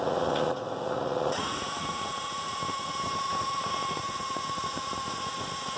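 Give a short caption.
Cordless drill with a socket extension spinning out the bolts of a Jeep's front bottom plate.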